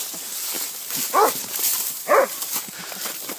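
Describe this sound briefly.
Tracking dog barking in short, sharp yelps on a scent trail, about a dozen in all.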